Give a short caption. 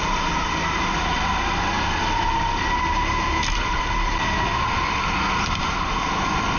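Go-kart heard from on board while lapping a track: a whine that rises and falls in pitch with speed through the corners, over a steady low rumble.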